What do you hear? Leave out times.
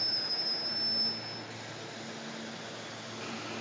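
SEPTA Silverliner electric multiple-unit train rolling past, its wheels clicking rapidly over the rail joints.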